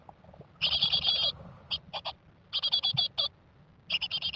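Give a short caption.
Japanese tit calling.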